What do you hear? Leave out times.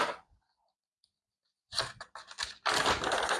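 Close handling noise: rustling and scattered sharp clicks.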